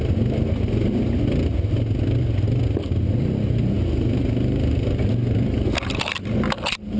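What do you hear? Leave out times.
ATV engine running at low, varying speed as the quad crawls over rocks and brush.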